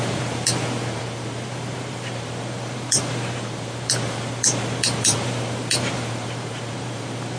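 Computer mouse buttons clicking: about ten short, sharp clicks at uneven intervals, a few close together at first, a gap of a couple of seconds, then another cluster and nothing in the last second and a half. A faint steady low hum runs underneath.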